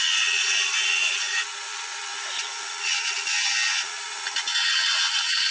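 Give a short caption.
Wood lathe spinning a celery wood pen blank while a hand-held turning tool cuts it: a loud, steady high hiss that eases off for a moment several times as the tool's pressure changes.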